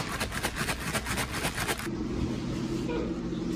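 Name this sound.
paper bag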